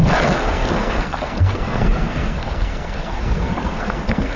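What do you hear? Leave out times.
Sea water sloshing and gurgling right at the microphone.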